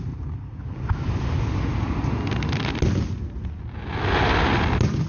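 Aerial firework shells bursting: two sharp booms about three and five seconds in, a fainter one about a second in, with a spell of hiss just before the last boom.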